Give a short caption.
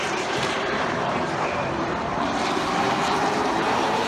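A field of stock cars racing on a short oval, their engines running at full throttle in a dense, steady drone.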